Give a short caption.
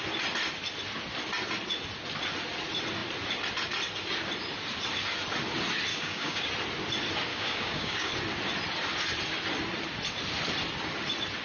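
Automatic cartoning machine running while packing metal hinges: a steady mechanical clatter full of quick clicks and knocks.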